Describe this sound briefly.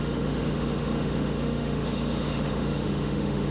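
Norwood LumberPro HD36 portable bandsaw mill running steadily under load as its blade saws through a large gum log.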